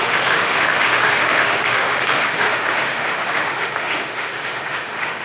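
Audience applauding, loudest at first and dying away gradually.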